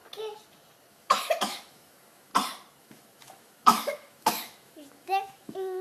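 A few loud coughs in the middle, between short snatches of a child's singing at the start and end.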